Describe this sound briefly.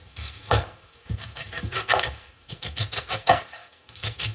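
Broad cleaver-style knife cutting a pineapple on a wooden cutting board.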